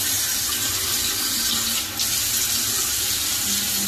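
Bathroom sink tap running steadily, water pouring into the basin.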